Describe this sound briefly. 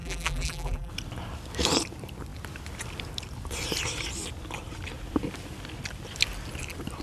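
Close-miked eating sounds: several people biting and chewing saucy braised chicken and beef large intestines, in irregular short bursts.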